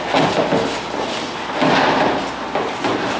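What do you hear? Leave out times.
Hands kneading and squeezing soft pâte sucrée dough of butter, sugar, egg yolk and flour in a stainless steel bowl: irregular wet squishing and scraping strokes.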